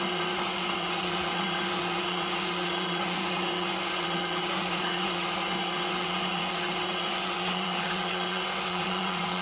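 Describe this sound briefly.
Taft-Peirce surface grinder grinding Bridgeport vise jaws on a light finishing pass: a steady motor hum under a high grinding hiss that rises and falls in a regular rhythm, with a few sharp ticks.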